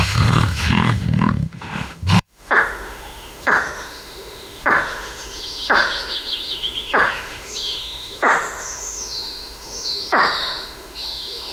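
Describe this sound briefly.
Animal calls.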